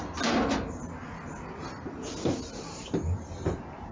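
Clunks and knocks from handling the cover of an RV outdoor-kitchen cooktop. The loudest clunk comes about half a second in, a sharp knock comes midway, and a few lighter knocks follow near the end.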